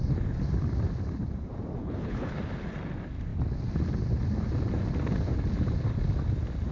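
Wind buffeting a GoPro Hero 6 Black's microphone during a downhill ski run: a steady low rumble. Over it, a hiss of skis on snow that grows louder about two seconds in and again near the middle.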